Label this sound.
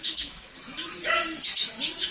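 dove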